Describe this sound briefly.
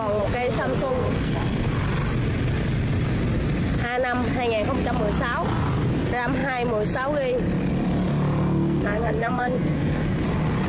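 A man's voice speaking in short, scattered phrases over a loud, constant low hum.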